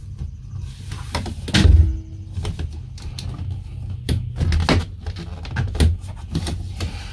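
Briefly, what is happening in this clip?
Scattered knocks and clunks from a motorhome's sliding window panel and frame being pushed and handled.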